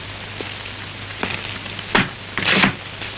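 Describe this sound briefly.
Handling noises: a plastic carrier bag rustling and bags being set down on a table, with a few sharp knocks, over a steady hiss and low hum.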